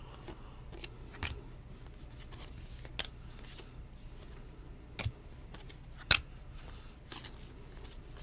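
Trading cards being handled by hand: faint, scattered clicks and light rustles, roughly one a second, over a low steady hum.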